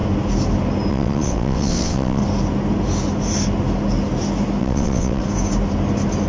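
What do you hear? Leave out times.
A graphite pencil drawing and writing on paper: short strokes come in irregular bursts with pauses between them as a rectangle is drawn and letters are written. A steady low hum runs underneath.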